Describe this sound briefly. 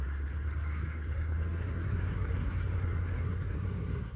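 Military Humvee's diesel V8 engine running loud and steady as it is driven slowly through sand, its note shifting a few times.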